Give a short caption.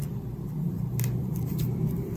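A few faint, scattered clicks of metal circular knitting needle tips and bead stitch markers as stitches are worked, over a steady low hum.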